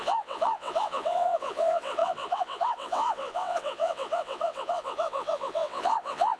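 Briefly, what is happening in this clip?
High-pitched snickering laughter.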